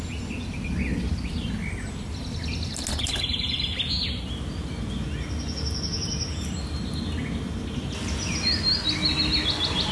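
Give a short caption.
Outdoor garden ambience: scattered bird chirps over a steady low rumble.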